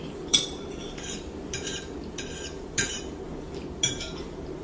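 Metal forks clinking and scraping against dinner plates during a meal: a run of short, sharp clinks about every half second, the loudest about half a second, three seconds and four seconds in.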